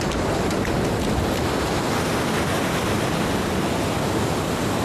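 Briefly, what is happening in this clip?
Waves breaking on a beach with wind on the microphone.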